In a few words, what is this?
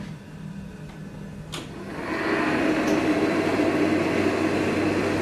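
forge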